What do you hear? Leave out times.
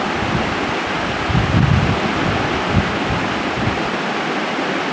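Steady rushing noise with no tone in it.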